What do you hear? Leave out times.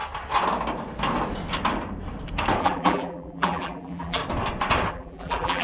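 Wheel tie-down straps being unhooked on a car carrier's perforated steel deck: metal hooks and ratchet hardware clink and rattle against the steel and the webbing scrapes, in a run of irregular sharp clatters.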